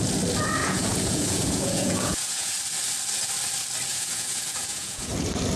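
Chopped onion, tomato and coriander leaves frying in oil in an open pressure cooker, with a steady sizzle. The sizzle drops off sharply about two seconds in and stays fainter until near the end.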